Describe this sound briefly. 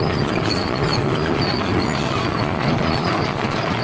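Caterpillar 953C track loader's diesel engine running steadily under load, with its steel tracks clattering and giving an on-and-off high squeal as it pushes dirt and rock.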